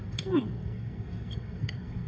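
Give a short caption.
A metal fork clicking and clinking lightly and irregularly against dishes while olives are picked out and dropped into a stainless steel salad bowl, over a low steady hum.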